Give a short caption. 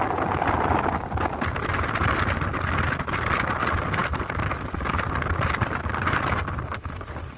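Wind buffeting the microphone on a moving motorcycle, a loud rough rush over a low engine-and-road rumble.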